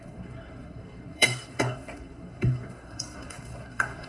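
A few light clinks of metal forks against a ceramic dinner plate, spaced irregularly from about one and a half seconds in.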